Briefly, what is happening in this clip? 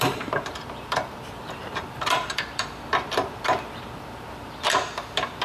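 Wrench snugging down nuts on a bolt.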